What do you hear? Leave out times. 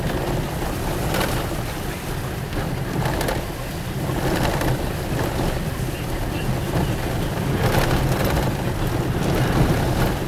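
Car driving on a wet, rough road, heard from inside the cabin: steady engine and tyre noise with a low hum, and a few sharp knocks as the car jolts over the bumps.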